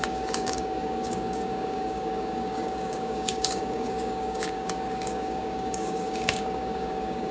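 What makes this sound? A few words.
electric motor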